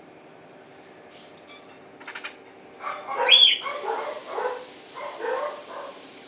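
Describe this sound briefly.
Emerald toucanet calling.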